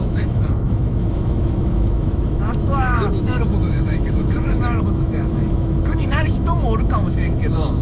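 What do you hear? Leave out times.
Cabin noise inside a Fiat 500 1.2 cruising at highway speed: a steady engine and road-tyre rumble.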